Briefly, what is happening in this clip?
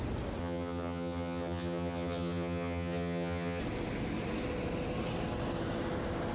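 Steady low rumble aboard a moving car ferry: the ship's engines running and water washing past, with a faint steady hum above the rumble.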